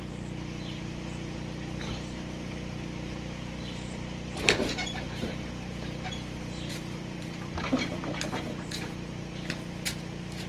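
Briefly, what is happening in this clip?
Narrowboat diesel engine running steadily at low speed, an even low drone.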